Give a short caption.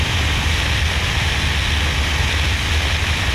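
NASCAR stock car's V8 engine running at racing speed, largely buried under heavy wind rush over a roof-mounted action camera. Steady, with no clear lift off or throttle change.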